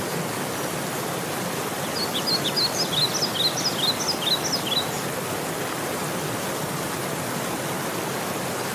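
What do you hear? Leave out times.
Steady rushing of a river running over rapids.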